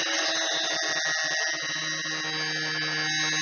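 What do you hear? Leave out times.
Handheld electric angle grinder cutting into a metal plate, its motor whine and the hiss and grind of the disc biting the metal running continuously.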